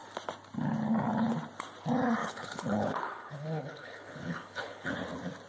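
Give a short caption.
Two dogs growling in short, repeated bursts as they play-fight and tug at a plush toy.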